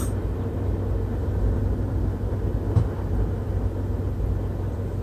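Steady low vehicle rumble heard from inside a car, with a sharp click right at the start.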